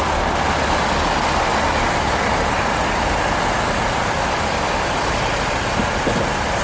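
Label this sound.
diesel train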